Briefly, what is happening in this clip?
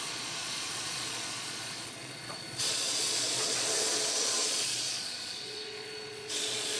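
Steam locomotive 3265, a NSWGR 32-class 4-6-0, hissing steam at rest.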